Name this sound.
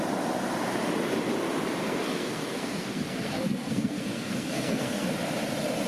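ocean waves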